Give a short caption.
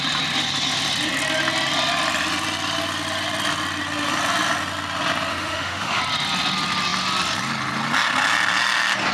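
Monster truck engine revving hard.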